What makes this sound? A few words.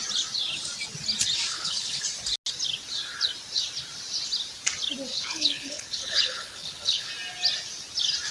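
bird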